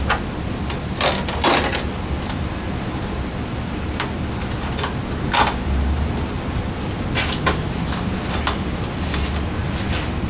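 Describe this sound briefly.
Clear PVC cling film being pulled from its dispenser box, cut and stretched over a bowl: irregular crinkles, snaps and clicks of the plastic.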